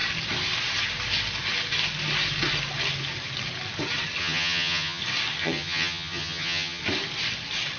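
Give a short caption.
Ground spice paste sizzling in hot oil in a metal wok while a wooden spatula stirs it and scrapes against the pan, with frequent short scrapes and taps over a steady hiss. This is the spice paste for semur being sautéed.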